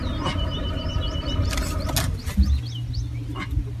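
Birds chirping in short, quick notes, with a few sharp clicks and, from about two-thirds of the way in, a low steady hum.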